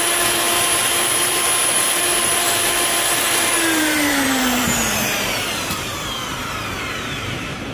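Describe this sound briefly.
Electric drill boring a new mounting hole through the scooter's metal fork bracket.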